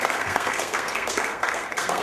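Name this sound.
audience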